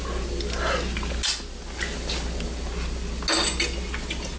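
Metal forks clinking against a stainless steel pan of shredded chicken: one sharp clink about one and a half seconds in, a short cluster of clinks about three and a half seconds in, and another clink near the end.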